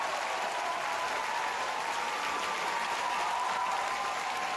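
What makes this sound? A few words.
applause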